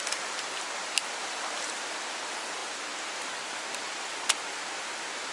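Steady hiss of a fast-flowing river current, with two sharp clicks, one about half a second in and a louder one a little after the middle.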